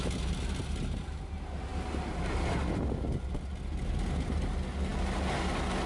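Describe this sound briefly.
Taiwan Railway R52 diesel-electric locomotive's engine running with a steady low hum as the locomotive rolls slowly past.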